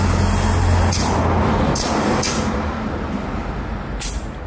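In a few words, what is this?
tire inflator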